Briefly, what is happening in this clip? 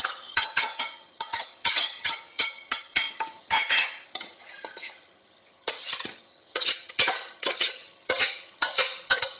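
A steel spoon clinking and scraping against a stainless steel bowl while stirring a thick batter, in quick runs of ringing metal clinks.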